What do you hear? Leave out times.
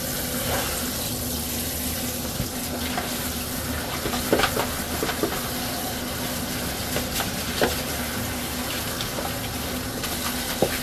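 Kitchen tap running and splashing into a stainless-steel sink as a mesh net of fish is rinsed and emptied, with irregular knocks and thumps of the wet fish and net against the steel.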